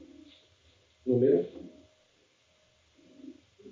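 A man's low voice sounds briefly about a second in, a short murmured word, with faint scratchy marker strokes on a whiteboard around it.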